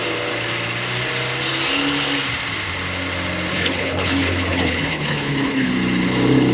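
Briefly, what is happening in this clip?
A 2008 Mitsubishi Lancer Evolution X's turbocharged 2.0-litre four-cylinder, breathing through an aftermarket Buschur catback exhaust, revving up and dropping back again and again as the car slides through snow in donuts and drifts.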